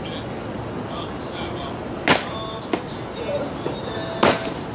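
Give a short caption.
Wooden shipping pallets being stomped, knocked and broken apart: a series of sharp wooden cracks and knocks in irregular clusters.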